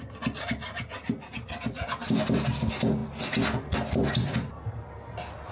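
Wooden stick stirring and scraping sand mixed with sodium silicate binder in a cup: a run of gritty scraping strokes, loudest in the middle, that stops about a second before the end.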